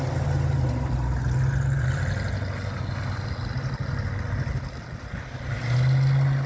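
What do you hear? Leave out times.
Classic car engines running at low revs.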